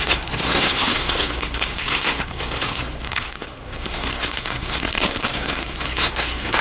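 Clear plastic bag holding a plastic model kit's parts sprues crinkling as it is handled and turned over, an irregular run of crackles.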